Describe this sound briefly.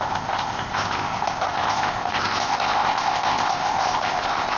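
Horses' hooves on cobblestones as a team of black horses pulls a carriage away. A few scattered steps come first.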